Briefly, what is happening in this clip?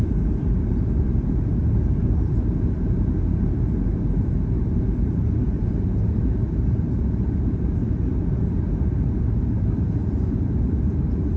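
Jet airliner cabin noise heard at a window seat during the approach descent: a steady, loud low rumble of engines and rushing air that does not change.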